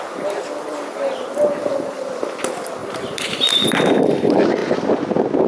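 Footballers shouting to each other during play, louder and busier from about three and a half seconds in, with a few sharp knocks of the ball being kicked and a brief high whistle tone just before the shouting picks up.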